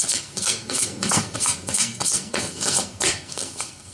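A deck of tarot cards being shuffled by hand: a run of short papery strokes, about three a second, that thins out near the end.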